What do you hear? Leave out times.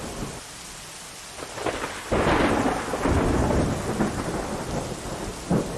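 Thunderstorm: steady rain with repeated thunder.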